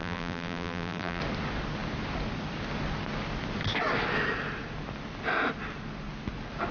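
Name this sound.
wire cutting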